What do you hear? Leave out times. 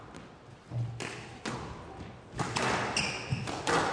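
Squash rally.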